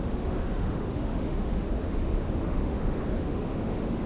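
Steady rush of ocean surf, with wind on the microphone.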